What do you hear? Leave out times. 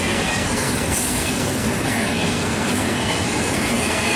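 Double-stack intermodal well cars of a freight train rolling past close by: steel wheels on rail make a steady loud rumble and rattle, with faint high wheel squeal coming and going.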